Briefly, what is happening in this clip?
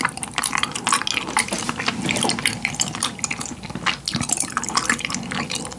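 Close-miked chewing of a mouthful of bubble tea pearls, tapioca and coconut jelly.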